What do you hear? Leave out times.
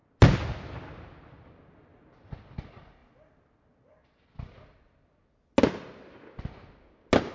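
Daytime aerial fireworks bursting overhead.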